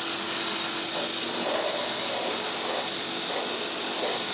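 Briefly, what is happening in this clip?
Pressure washer spraying a high-pressure water jet onto the removed EGR pipe and exhaust manifold to wash off carbon: a loud, steady hiss with a steady hum underneath.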